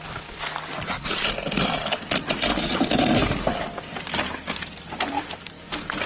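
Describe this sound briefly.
Mountain bike with its action camera being lifted and moved by hand.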